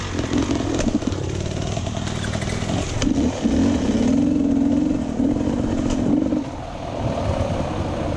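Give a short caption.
Enduro dirt bike engine revving in short throttle bursts.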